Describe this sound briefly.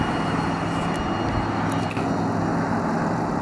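A machine running steadily in the background: an even, low droning hum with a faint hiss.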